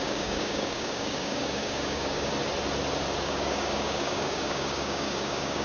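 Electric desk fan running: a steady rushing noise with a low, even hum underneath.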